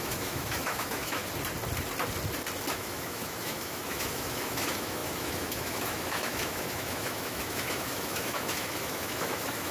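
Heavy rain pouring onto wet pavement and puddles: a steady hiss of rainfall with frequent sharp splats of drops landing close by.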